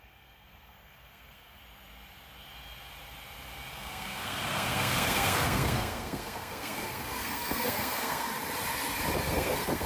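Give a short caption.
Container freight train passing through.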